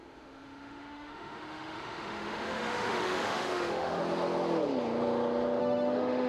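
Cadillac CTS-V Wagon's 6.2 L V8 through a CORSA Sport axle-back exhaust, accelerating past with a deep exhaust note. It rises in pitch and grows louder, drops quickly in pitch about five seconds in, then holds steady and loud before cutting off suddenly.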